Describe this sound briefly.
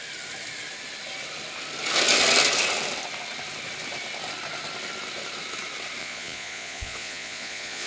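Small electric motor of a Trackmaster motorized toy train whining steadily, wavering slightly in pitch.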